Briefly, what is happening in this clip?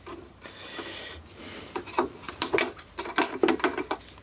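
Scattered small clicks and light metallic taps and rattles of wires being handled and snipped with pliers inside a sheet-metal appliance housing.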